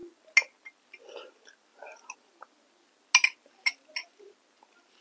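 Close-miked eating of spoonfuls of yogurt: soft chewing with sharp, wet mouth clicks and smacks. A few clicks come about half a second in, a cluster just after three seconds, and the loudest near the end.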